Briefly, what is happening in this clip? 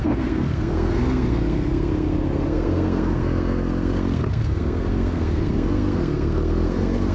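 Yamaha YZ dirt bike engine pulling away from low revs and accelerating through the gears. Its pitch climbs and drops back at each upshift, several times.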